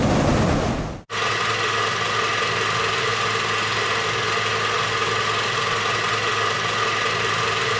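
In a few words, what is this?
sea waves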